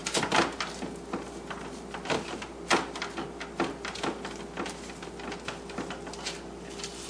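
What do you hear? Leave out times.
Plastic wrap crinkling and rustling under hands pressing cracker dough flat on a parchment-lined sheet pan, in many small irregular crackles.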